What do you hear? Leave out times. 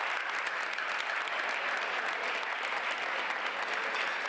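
Audience clapping in a steady round of applause.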